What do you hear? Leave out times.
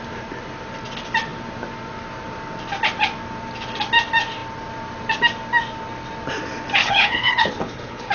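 Domestic cat making short chirping meows in quick groups of two or three: the excited chirp of a cat watching prey it can't reach, here a moth overhead.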